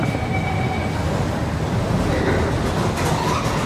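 Metro train rumbling in an underground station, with a high steady whine during the first second or so.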